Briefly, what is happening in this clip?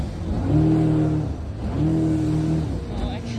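Boat outboard motor running under way.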